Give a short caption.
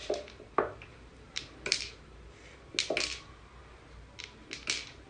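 Irregular hard clicks and knocks, about a dozen, some with a short ring: small balls on a miniature toy pool table knocking against each other and the table's frame as a cat paws them about.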